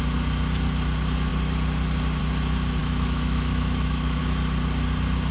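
Petrol generator's engine running at a steady speed, a constant even hum.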